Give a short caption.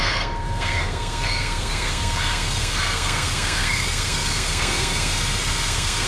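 Shelled corn pouring from a hopper-bottom trailer's opened gate through a steel grate into a receiving pit: a steady rushing hiss over a low machinery hum.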